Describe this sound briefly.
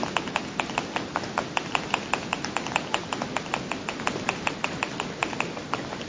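Prairie dog licking and chewing at the tip of an oral medicine syringe.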